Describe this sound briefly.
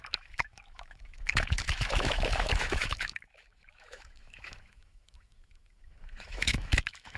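Water sloshing, gurgling and splashing around a dog-harness-mounted GoPro Hero4 Silver as the dog goes into the water and the camera dips under, with many sharp knocks against the camera. Several loud surges of splashing.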